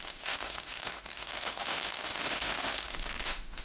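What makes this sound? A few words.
plastic bag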